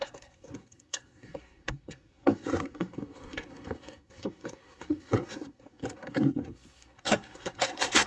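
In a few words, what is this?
digging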